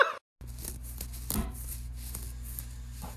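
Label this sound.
voice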